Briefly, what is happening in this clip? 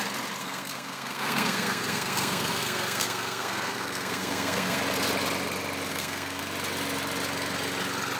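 2015 Lawn-Boy walk-behind rotary mower's small single-cylinder engine running at a steady cutting speed while it is pushed through the grass.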